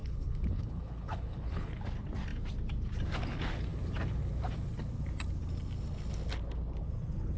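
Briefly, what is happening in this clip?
Spinning reel and casting tackle being worked for a lure cast and retrieve.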